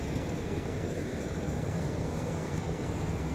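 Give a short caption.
Tractor-driven Diamond thresher running steadily while threshing taramira: the tractor engine's low drone under load mixed with the rushing whirr of the threshing drum and fan.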